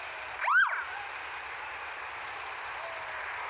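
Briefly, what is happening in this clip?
Emergency vehicle sirens.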